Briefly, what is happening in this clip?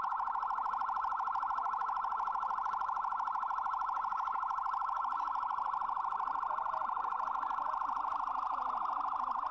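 Siren on a course car with a roof light bar, a loud, close, steady fast-pulsing tone.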